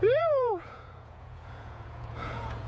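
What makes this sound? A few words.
human voice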